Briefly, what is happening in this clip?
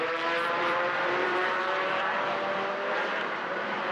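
Four-cylinder Four Fun class stock cars racing on a short oval track, several engines at once, their pitch rising and falling as they accelerate, lift and pass.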